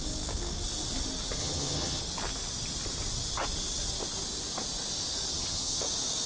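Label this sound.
insects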